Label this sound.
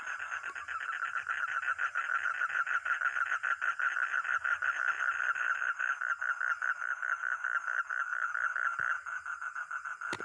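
frog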